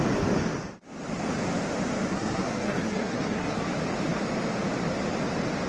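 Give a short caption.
Muddy flash-flood water, swollen by a cloudburst, rushing over rocks and debris in a steady, loud torrent.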